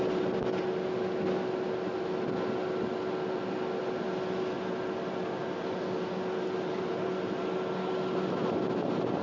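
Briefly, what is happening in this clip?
A boat's engine droning steadily, heard on deck over water churning in its wake.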